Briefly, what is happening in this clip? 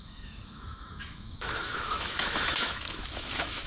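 Footsteps crunching and rustling through dry leaf litter and low brush.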